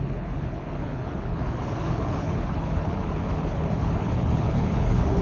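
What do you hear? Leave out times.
Road and engine noise inside a car's cabin, a steady low rumble that grows gradually louder as the car picks up speed.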